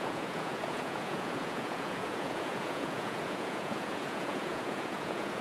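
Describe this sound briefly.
Waterfall: falling water rushing in a steady, even roar with no let-up.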